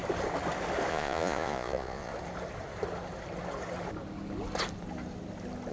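Small waves lapping and sloshing against the rocks of a breakwater, a dense crackling wash that eases a little after about four seconds, over a low steady hum.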